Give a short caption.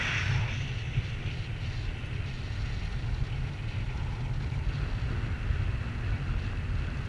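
Wind rushing over the microphone of a helmet-mounted camera in paraglider flight.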